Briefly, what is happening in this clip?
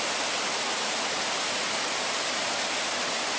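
A small waterfall and the swollen mountain-river rapids below it rushing steadily, the water running high after rain.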